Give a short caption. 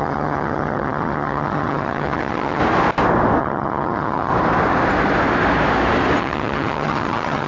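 Steady outdoor background noise, with the compact camera's optical zoom motor whirring in short high-pitched spells.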